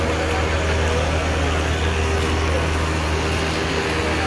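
Steady low mechanical hum in a covered road underpass: a deep, even drone with a few held tones above it.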